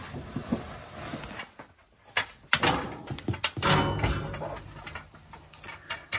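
Clothing rustling, then irregular knocks, clicks and scrapes of a person climbing down narrow wooden steps through a crawl-space hatch, with one longer, louder scrape about three and a half seconds in.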